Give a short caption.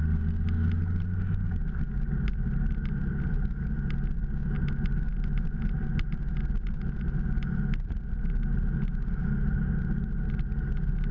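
Motorcycle engine running steadily while riding at road speed, with a haze of road and air noise.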